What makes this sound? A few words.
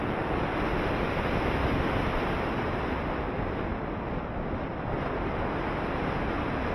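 wind noise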